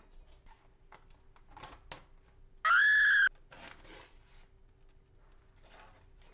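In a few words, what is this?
food container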